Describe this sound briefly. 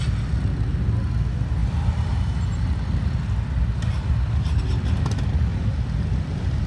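Heavy touring motorcycles running at low speed as they weave through a cone course, a steady low rumble throughout. A few short sharp clicks sound along the way.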